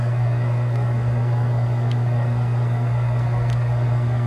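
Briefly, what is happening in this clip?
Steady electric machine hum from shop machinery.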